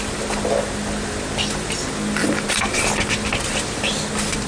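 Fingers handling the paper pages of a small hardback book: light rustles and soft taps, with one sharper tap about two and a half seconds in, over a faint steady hum.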